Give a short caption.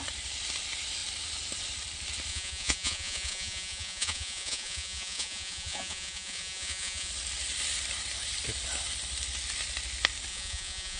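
Eel pieces sizzling on a grill grate over glowing charcoal: a steady sizzle with sharp pops and crackles scattered through it, over a low rumble.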